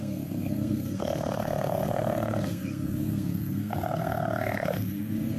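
Cheetah purring: a steady low rumble that swells in three stretches of a second or so with its breaths.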